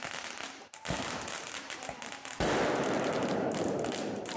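Fireworks going off: rapid crackling pops, then about two and a half seconds in a sudden loud rush of noise that slowly fades.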